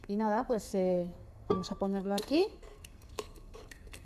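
A woman's speech, then a few light clinks and knocks of a cut-glass bowl against a blender jug as a soaked bread mixture is tipped into it.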